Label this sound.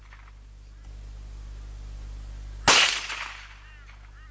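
rifle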